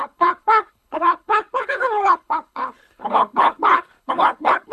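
Chicken-like clucking and squawking in short, rapid calls, about three a second, with a longer falling squawk about two seconds in.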